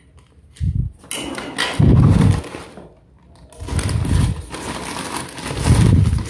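Thin plastic protective bag crinkling and rustling as hands handle it, in two stretches with a short pause about three seconds in, mixed with a few dull bumps.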